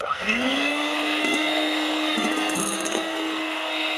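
Electric hand mixer whipping egg whites into meringue in a glass bowl. The motor starts about a quarter second in with a rising whine, then runs at a steady high speed.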